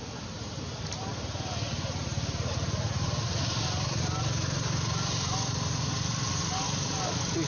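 Low rumble of a motor vehicle's engine running close by, swelling to its loudest around the middle and easing slightly after, with faint voices in the background.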